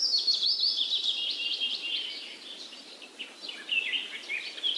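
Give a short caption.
Birds chirping and calling, many of the notes short falling whistles, over a high insect trill that swells and fades several times.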